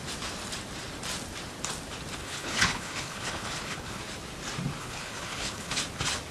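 Hands handling paper on a craft card: faint rustling and rubbing, with a few short crinkles and light taps scattered through.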